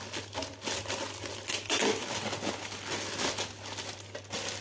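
Clear plastic bag crinkling and rustling in irregular crackles as it is pulled off a network video recorder, with a louder burst of crinkling about two seconds in.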